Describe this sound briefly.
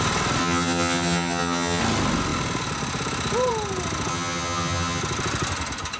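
Predator 212 single-cylinder four-stroke engine on a mud motor running with its propeller spinning in the air.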